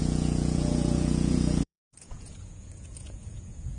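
An engine running steadily with a low hum, which cuts off abruptly about two seconds in; a single thump follows, then quiet outdoor background.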